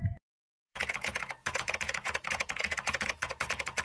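A sudden loud hit that dies away within half a second, then, after a short gap, a rapid, irregular stream of sharp clicks like typing on a keyboard.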